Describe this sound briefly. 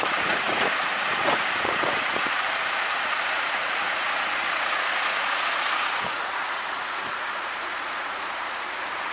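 Fast muddy floodwater rushing and gushing past a backhoe wheel.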